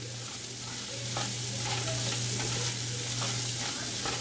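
Chopped mango pieces frying in sesame oil on a slow flame, with a steady sizzle, while a spatula stirs and scrapes through them in the pan with scattered clicks. A low steady hum runs underneath.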